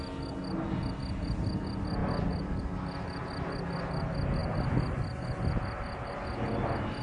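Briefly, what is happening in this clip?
Engine of a radio-controlled model tow plane running overhead while towing a model glider.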